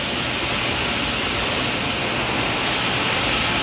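Automatic car wash spraying water and soap foam onto the car, heard from inside the cabin as a steady rushing hiss that grows slightly louder.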